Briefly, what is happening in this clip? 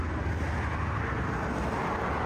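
Toyota GR Supra's engine and exhaust running with a steady low rumble as the car creeps out of a driveway at low speed.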